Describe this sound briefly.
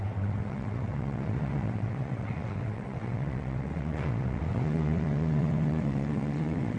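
Motor vehicle engine running with road noise.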